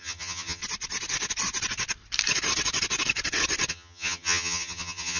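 Paintbrush scrubbing primer onto bare, sanded steel of a car's sill panel: rapid scratchy brush strokes, with two short pauses partway through.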